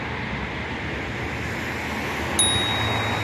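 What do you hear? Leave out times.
City street traffic.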